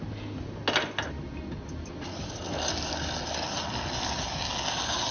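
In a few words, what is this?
caramel sizzling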